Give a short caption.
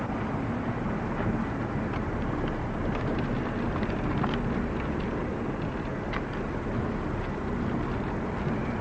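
Steady noise of a car driving, heard from inside the car: engine hum under an even rush of road and wind noise.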